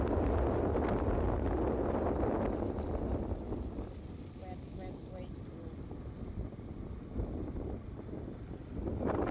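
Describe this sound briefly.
Wind buffeting the microphone over the low rumble of a moving vehicle, with occasional clicks and knocks.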